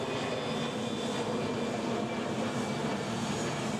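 Jet engines of an easyJet Airbus airliner running steadily as it taxis on the ground: a continuous rush with a faint steady high whine.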